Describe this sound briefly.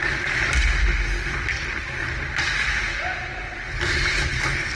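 Ice hockey play heard from behind the goal: skate blades scraping on the ice.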